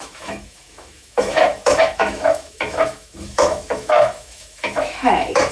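A utensil scraping and knocking against a frying pan and a wooden chopping board as chopped chillies are pushed into the pan and stirred through onion and garlic. It starts about a second in as a string of clacks and scrapes, with the sharpest knocks around one and a half and three and a half seconds in.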